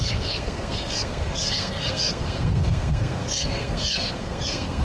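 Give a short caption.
Swallows calling around their mud nests.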